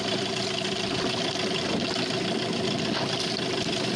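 Motorboat engine idling with a steady hum.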